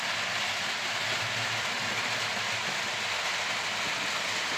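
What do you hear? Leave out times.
H0-scale model trains running on the layout's track.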